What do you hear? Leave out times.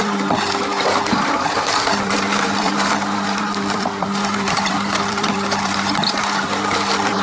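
Horizontal masticating juice extractor running with a steady motor hum while its auger crushes celery stalks, with constant crunching and frequent sharp snapping crackles.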